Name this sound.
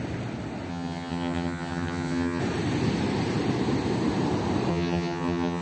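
ocean waves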